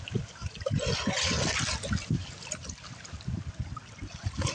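Shallow river water lapping and trickling among rocks and floating stems at the shoreline, with irregular low rumbles and a brief splashy hiss about a second or two in.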